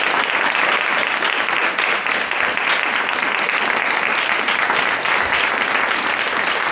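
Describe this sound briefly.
Theatre audience applauding.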